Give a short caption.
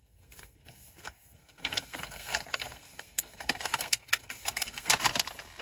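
Chewing of crunchy pretzel crackers together with crinkling of food packaging.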